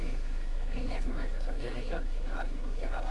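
A woman's voice speaking over a loud, steady low hum and background noise.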